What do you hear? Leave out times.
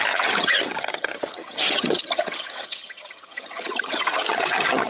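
Canoe paddle strokes through calm lake water.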